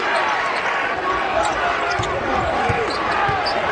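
Basketball being dribbled on a hardwood court, with a few low bounces in the second half, over steady arena crowd noise.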